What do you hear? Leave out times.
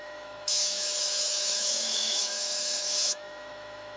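Light handling noises as an 80-grit sanding disc is fitted.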